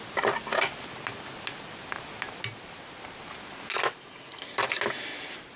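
Small fly-tying tools being handled at the vise: a dozen or so short, irregular metallic clicks and clinks.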